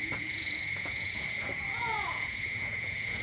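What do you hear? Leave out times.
Steady night chorus of crickets trilling on one high, unbroken pitch, with a few faint short calls.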